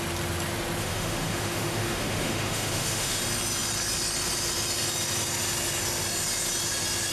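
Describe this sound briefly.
Steady hum and drone of machinery engines running on a concrete job site.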